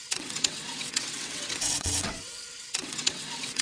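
Sound bed of a TV programme bumper: a noisy, clicking, mechanical-sounding loop with a faint high tone, repeating about every two seconds.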